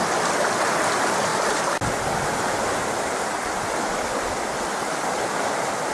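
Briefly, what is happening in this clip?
Small creek in flood after heavy rain, its muddy water rushing fast and turbulent in a steady wash of noise.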